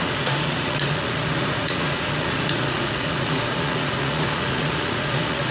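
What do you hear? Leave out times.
A steady low mechanical hum, with a few light clicks of a metal spoon against a glass jar as yeast is spooned into a steel mixing bowl.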